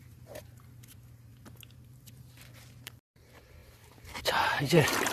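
Peanuts in their shells being scrubbed together by a gloved hand in a tub of muddy water, a loud wet sloshing and rubbing that starts near the end. Before it there is only a faint steady hum.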